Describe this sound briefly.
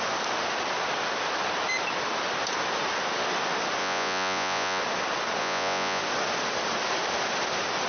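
Steady outdoor hiss of a breeze through riverside reeds and trees.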